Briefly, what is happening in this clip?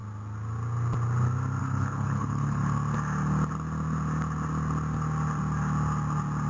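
Off-road vehicle's engine running as it travels along a dirt track.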